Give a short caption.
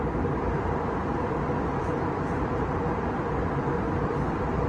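Steady in-flight cabin noise of an Airbus A321neo heard from a window seat: a constant rush of airflow over the fuselage with the even hum of its CFM LEAP-1A turbofan engines.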